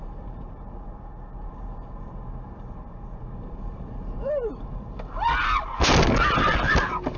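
Steady road and engine noise inside a moving car. About five and a half seconds in comes a short rising pitched sound, then a loud crash lasting about a second as the car collides with another car cutting across in front.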